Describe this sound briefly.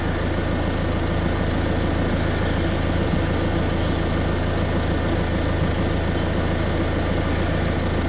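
Steady low rumble with an insect's rapid, even, high-pitched chirping over it.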